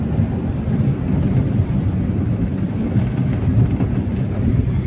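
Steady low rumble of a vehicle driving through deep floodwater, with churning, splashing water.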